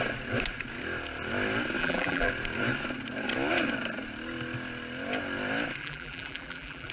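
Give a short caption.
KTM 300 two-stroke dirt bike engine revving up and down as it is ridden over a muddy, rutted trail.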